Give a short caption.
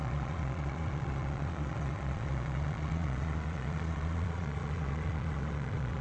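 Large Schlüter four-wheel-drive tractor's diesel engine running steadily.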